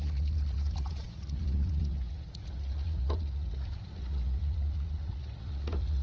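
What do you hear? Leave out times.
Water sloshing and splashing in a live-bait bucket as jack smelt are scooped out with a small dip net.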